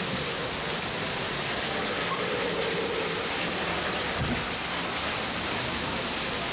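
Steady hiss of steam from a ride-on live-steam miniature locomotive, with a single brief knock about four and a half seconds in.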